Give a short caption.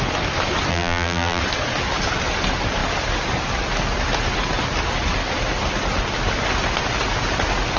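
Steady rain falling, with a few sharper single drop hits standing out.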